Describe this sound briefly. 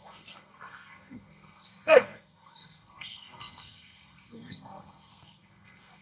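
Forest birds chirping in short, high notes that repeat throughout.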